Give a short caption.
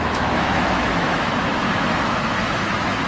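Diesel engine of the Lartigue Monorail replica locomotive running as it drives away along the single elevated rail, easing slightly as it goes.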